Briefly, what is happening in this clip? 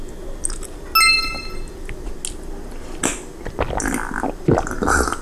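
Close-miked eating: spoonfuls of beef-head gukbap broth sipped and kimchi chewed, with clicks of the spoon against the stone bowl.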